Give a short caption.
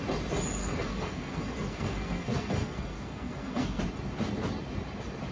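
Sagano Romantic Train rolling along the track, heard from its open-sided carriage: a steady low rumble of wheels on rail with frequent, irregular clacks from the rail joints.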